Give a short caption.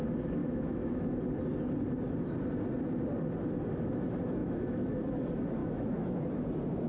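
Vintage 1930s BMT Standard subway car under way, heard from inside: a loud, steady rumble of wheels on rails with a steady low hum running through it.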